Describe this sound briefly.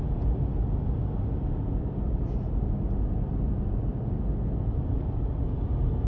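Steady low road and engine rumble heard inside the cabin of a Mitsubishi Triton ute cruising at highway speed.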